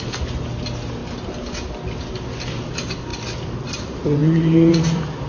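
Bicycle freewheel ratchet clicking steadily as the bike coasts. After about four seconds a low hum with a steady pitch sounds for about a second, louder than the clicking.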